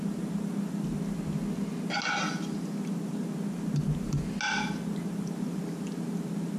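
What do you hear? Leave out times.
A spoon clinking against a skillet as sauce is served out.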